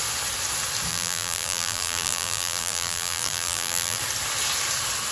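Sliced onions frying in hot oil in a wok: a steady sizzle.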